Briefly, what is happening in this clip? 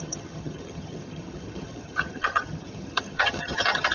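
A few single mouse clicks.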